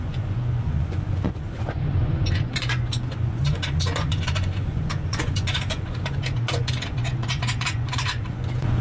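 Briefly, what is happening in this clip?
Scattered metallic clinks and scrapes of bolts and nuts being fitted and snugged down on an electric motor's mounting base on an air compressor, over a steady low hum.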